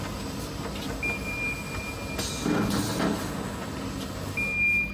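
Conveyor belts of a combined metal detector and checkweigher running with a steady hum. A high, steady alarm beep from the machine sounds briefly about a second in and comes on again about four and a half seconds in, which is the alarm of the reject confirmation test. A short clatter about two and a half seconds in.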